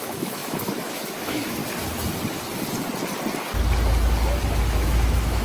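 Broth boiling in a huge kazan of plov, a steady watery rush. A deep rumble joins about three and a half seconds in.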